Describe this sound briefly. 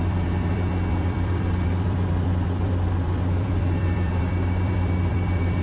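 Kubota ER470 combine harvester running steadily while harvesting rice, its diesel engine and machinery giving a loud, constant low drone.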